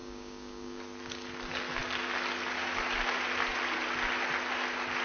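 Congregation applauding, the clapping building about one and a half seconds in and carrying on steadily, over a steady electrical hum.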